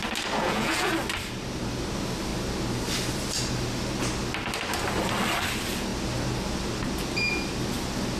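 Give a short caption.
Metal sheet trays of bagels scraping and clanking against the stainless-steel deck of a bakery oven as they are slid in and out, in a series of irregular knocks and scrapes.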